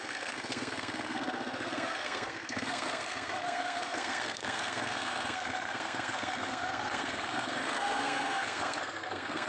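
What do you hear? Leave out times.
A small vehicle engine running steadily, with a faint whine that drifts slightly in pitch, under a constant rush of travel noise.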